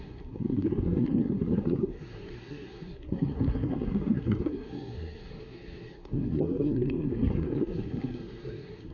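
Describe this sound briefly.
Scuba regulator exhaust bubbles heard underwater.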